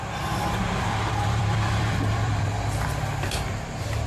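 A loudspeaker driven by a homemade TDA2040 12 V amplifier, playing deep, steady bass that drops to a lower note about three seconds in.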